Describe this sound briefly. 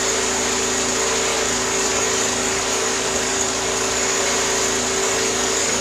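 Walk-behind lawn aerator's Predator gas engine running steadily under load as the machine is driven about on its belt drive. The engine note shifts a few times. This is a test run to see whether the loose, slipping drive belt now holds.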